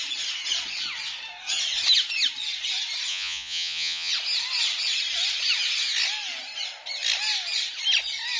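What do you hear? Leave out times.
Many caged breeding birds chirping and squawking together in a dense, continuous chatter.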